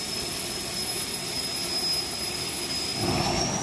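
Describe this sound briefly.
Small 40,000-rpm jet turbine from an aircraft generator unit running loudly, a high whine over a steady rush.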